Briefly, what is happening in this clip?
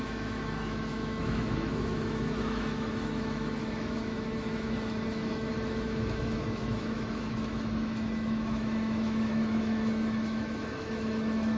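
Hydraulic scrap-metal baler's power unit, an electric motor driving a hydraulic pump, running with a steady hum and whine.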